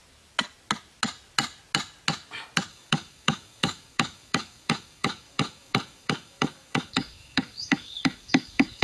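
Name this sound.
knocking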